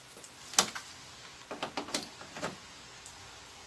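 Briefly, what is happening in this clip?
Irregular clicks and knocks of a Bosch angle grinder being handled, turned over and set down on a wooden board. Its motor does not run: the carbon brushes have worn down to the auto cut-off.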